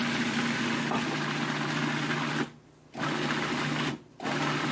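Food processor motor blending cooked vegetables in broth, with a sharp tick about a second in. It cuts out for a moment twice and stops near the end, as the pulse control is worked.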